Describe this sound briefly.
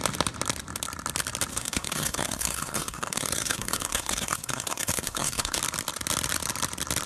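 Ground fountain firework spraying sparks: a steady hissing rush full of rapid sharp crackling pops.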